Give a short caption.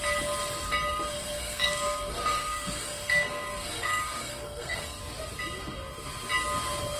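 Steam train under way: steady steam hiss with a regular rhythmic beat of exhaust and wheels.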